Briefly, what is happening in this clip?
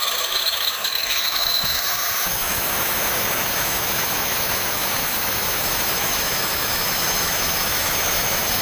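Handheld marble cutter with a stone-cutting disc cutting into a granite slab: a loud, steady grinding whine.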